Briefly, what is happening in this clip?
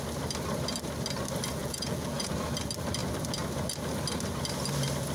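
Wooden threshing drum running under load, belt-driven by a steam traction engine: a steady mechanical hum over a dense clatter with faint regular ticking.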